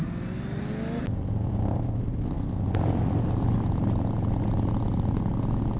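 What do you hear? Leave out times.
Motorcycle engine climbing in pitch as the bike accelerates. After a cut, another motorcycle runs at a steady speed with a low engine drone.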